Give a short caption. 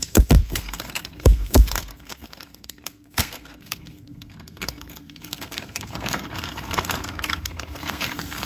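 Cardboard box and packaging being handled and opened by hand, with scattered clicks, rustling and crinkling.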